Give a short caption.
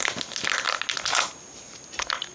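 Packaging of a set of small ball magnets being opened by hand.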